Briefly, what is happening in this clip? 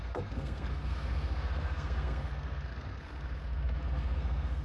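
Boat motor running at a steady low hum, with wind rumbling on the microphone.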